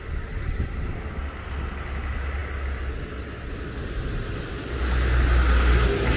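Dump truck's engine running close by, growing louder about five seconds in as the truck comes alongside.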